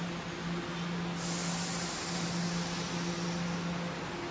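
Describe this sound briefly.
Kawasaki R211A subway train creeping to a stop at the platform, with a steady low electric hum.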